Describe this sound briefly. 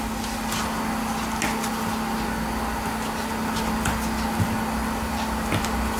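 Sparse light clicks of small parts being handled with tweezers and pressed into a smartphone's frame.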